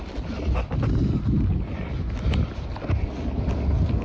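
Wind buffeting a handheld phone's microphone in uneven gusts of low rumble, with a few faint knocks of handling or footsteps.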